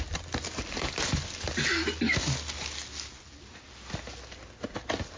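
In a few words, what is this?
card pack wrapper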